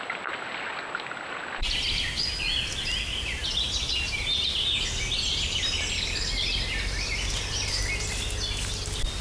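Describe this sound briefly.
Woodland birdsong picked up by a trail camera's microphone.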